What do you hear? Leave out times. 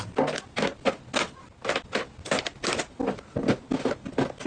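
Close-up clicks, taps and knocks of hard plastic storage bins and containers being handled and set down, with stretches of crinkling from packaging.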